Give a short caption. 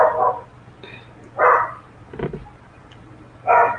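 A person laughing.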